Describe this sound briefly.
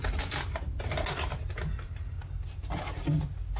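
Irregular scratchy rubbing and scrubbing with scattered light clicks, as lapped steel scope ring halves are cleaned of lapping compound by hand.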